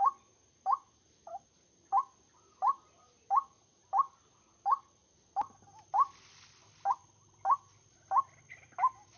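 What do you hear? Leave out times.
White-breasted waterhen calls, played from a speaker as a trapping lure.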